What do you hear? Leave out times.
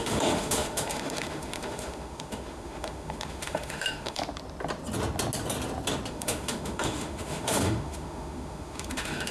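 Wooden chopsticks clicking and knocking against a toaster and a plate as toast is lifted out and set down. Scattered sharp clicks throughout.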